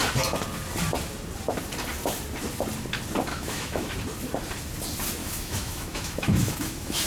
berlin, maybachufer: supermarket - the city, the country & me: inside the supermarket
inside the new supermarket, people looking for special offers
the city, the country & me: january 17, 2014